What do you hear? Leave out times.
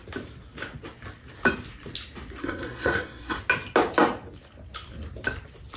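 Spoons and chopsticks clinking lightly against ceramic bowls during a meal, with scattered chewing sounds.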